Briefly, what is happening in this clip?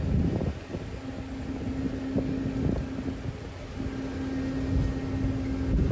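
Low, steady drone of ship engines with a held hum, and wind buffeting the microphone in several gusts.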